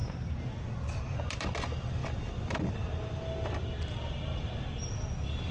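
A few sharp knocks of a steel knife on a wooden chopping board as chopped green chillies are cleared off it, over a steady low rumble of street traffic.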